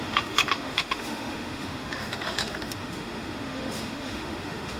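Ceramic plates clinking against each other as they are lifted from a stack, in a quick run of clinks in the first second and a few more about two to three seconds in, over steady background noise.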